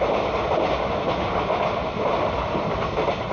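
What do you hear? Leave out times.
Indian Railways ICF passenger coaches running along the track: a steady rumble of wheels on rail, with clickety-clack and a constant scatter of short clicks and knocks.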